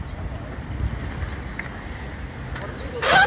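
Outdoor city street ambience: a steady low rumble, with a brief loud rush of noise near the end.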